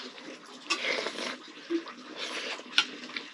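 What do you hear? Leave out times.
Eating noodles from a steel bowl: a metal spoon clinking and scraping against the bowl at irregular intervals, with wet slurping and chewing between the clinks.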